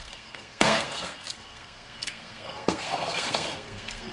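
Sharp knocks and clinks of utensils and dishes at the table: one loud knock about a second in and a lighter one near three seconds, with a few small clicks between.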